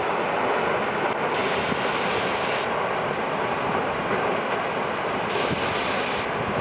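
Water from an overflowing dam discharging through an outlet in the dam wall as a massive jet and crashing into the gorge below: a loud, steady rush of water that turns choppier in the last second.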